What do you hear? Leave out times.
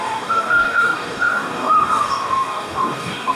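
A person whistling a tune.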